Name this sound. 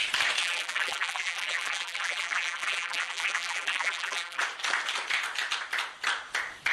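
applause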